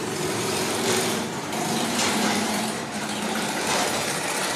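Battered potato fries sizzling in hot oil in a karahi, stirred with a metal skimmer. A low steady engine-like hum runs underneath.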